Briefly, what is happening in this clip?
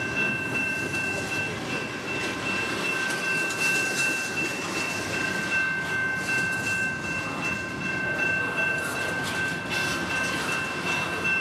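Double-stack intermodal well cars rolling past: a steady rumble of steel wheels on the rails with light clicking over the joints. A steady high ringing, the level-crossing bell, sounds over it.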